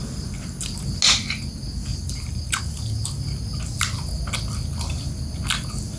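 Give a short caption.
A person chewing mouthfuls of rice and bamboo-shoot vegetable.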